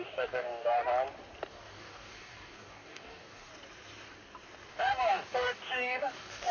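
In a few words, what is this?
skis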